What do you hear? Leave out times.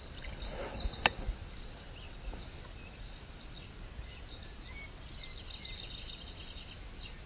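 Shallow stream water splashing and sloshing in uneven spurts as a freshly caught brown trout is grabbed by hand at the water's edge, with two sharp clicks along the way. Later it settles to the quieter, steady trickle of the stream.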